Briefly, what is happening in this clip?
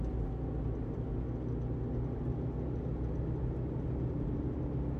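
Car driving at steady speed, heard from inside the cabin: a steady low rumble of engine and tyre noise.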